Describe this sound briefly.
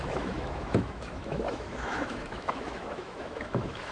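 River water splashing and rushing around a kayak, with a few sharp knocks.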